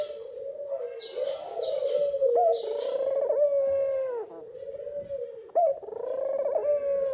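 Ringneck doves cooing, a low rolling coo that wavers on almost without a break: the male's nest call, given as he crouches in the nest to draw the female in. High chirps of other birds come in bursts about one and a half seconds in.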